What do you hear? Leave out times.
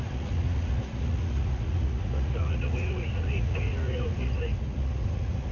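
John Deere 7530 tractor's six-cylinder diesel engine running steadily as a constant low drone, heard from inside the cab as the tractor drives along the road.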